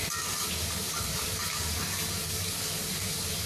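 Piyaju fritters deep-frying in hot oil, a steady low sizzle broken by a few light ticks and metallic clinks. The loudest is a short ringing clink about a third of half a second in.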